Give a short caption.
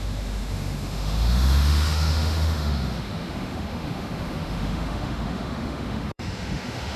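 City street traffic: a motor vehicle passes close.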